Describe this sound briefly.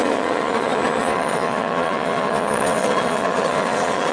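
Radio-controlled scale construction models working, a tracked excavator with hydraulic arms and a model tipper truck: a steady mechanical whine and hum from their motors. It gets louder.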